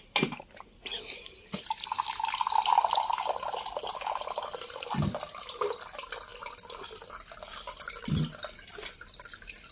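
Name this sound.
water dispenser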